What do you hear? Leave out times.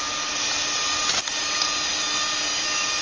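DIY-converted CNC milling machine running a 2 mm carbide end mill at about 6,000 rpm through a profiling cut in a metal plate under coolant: a steady hiss and whine with several constant tones.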